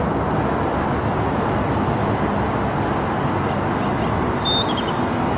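Steady hum of road traffic and city background noise, with one short high chirp about four and a half seconds in.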